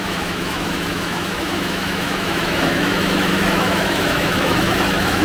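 A steady low motor hum under general room noise, growing a little louder about three seconds in.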